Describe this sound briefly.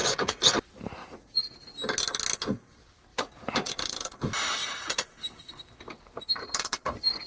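Hand socket ratchet clicking in repeated bursts, with short pauses between them, as bolts are run down on a steel mounting bracket.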